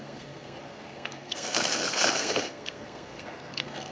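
A person slurping instant white jjamppong cup noodles: one long slurp about one and a half seconds in, followed by a few small mouth clicks near the end.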